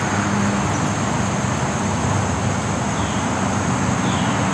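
Outdoor background: a steady high insect drone over an even hiss, with a faint low hum that comes and goes and two faint short falling chirps in the second half.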